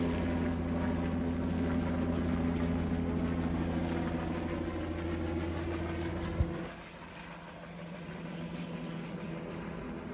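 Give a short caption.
Medical helicopter's two-bladed rotor and turbine as it lifts off and climbs away.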